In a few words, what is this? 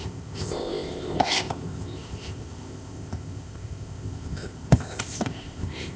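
trading cards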